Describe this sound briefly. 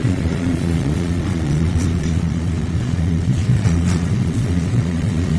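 Intermodal freight train's pocket wagons, loaded with lorry semitrailers, rolling past at speed: a steady, heavy rumble of wheels on rail.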